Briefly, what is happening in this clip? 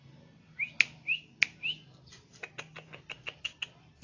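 A long-tailed shrike (pentet) calling.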